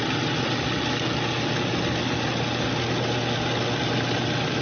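Electric food processor running steadily, chopping fresh green herbs and garlic with olive oil into a paste: a constant motor hum with the whirr of the blades through the wet greens.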